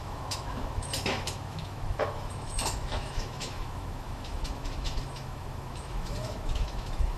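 Climbing hardware being handled: a few separate light clicks and clinks, over a low steady rumble.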